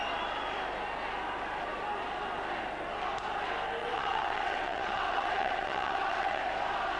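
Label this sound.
crowd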